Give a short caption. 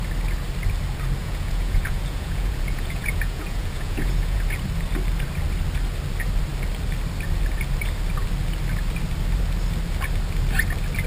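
Underwater sound picked up by a camera in a waterproof housing inside a baited net trap: a steady low rumble of water moving past, with scattered faint clicks, growing slowly louder as the trap is hauled up toward the surface.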